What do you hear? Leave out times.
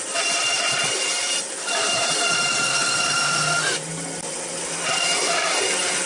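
Handheld electric power tool working wood with a steady whine and a hiss, running in about four passes with short pauses between them.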